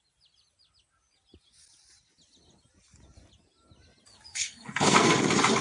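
Birds chirping faintly, then, near the end, a loud clatter of lemons tumbling out of a plastic bucket into a metal basin.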